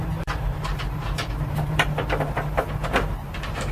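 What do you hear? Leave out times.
Scattered light metallic clicks and short scrapes as bolts and nuts are worked loose by hand on the steel roof rail of a Series IIA Land Rover, over a steady low hum.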